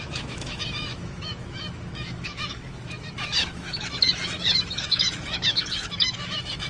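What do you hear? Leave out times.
A flock of small aviary finches, chiefly zebra finches, chirping and calling without a break in many short, overlapping notes, over a steady low hum.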